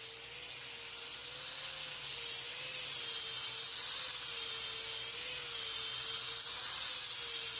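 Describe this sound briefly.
Handheld rotary sander with a sanding disc, running against a pine tabletop.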